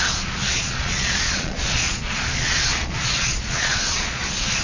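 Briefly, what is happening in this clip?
Hands rubbing and stroking over bare skin on a person's back during a massage, a soft swishing hiss that swells and fades in a steady rhythm of strokes.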